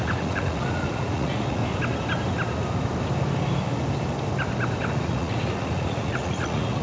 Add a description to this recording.
Sounds of the backyard on a spring day